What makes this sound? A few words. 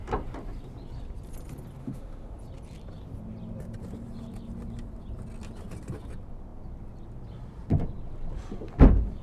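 car door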